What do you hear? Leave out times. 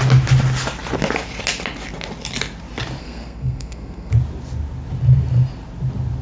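Paper planner stickers being handled.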